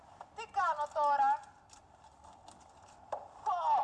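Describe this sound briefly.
A woman singing loudly in short, high, drawn-out phrases.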